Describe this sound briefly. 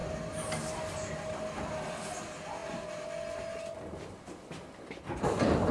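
Tokyu 8500 series electric train braking to a stop, heard from the cab.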